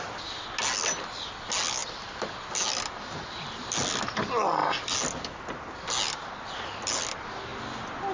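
Hand ratchet driver clicking in short strokes about once a second as it loosens the bolts on a truck's battery terminal clamps.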